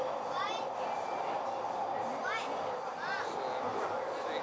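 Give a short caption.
SkyTrain car in motion, heard from inside the car: a steady loud running noise with a thin high whine and several short rising squeals.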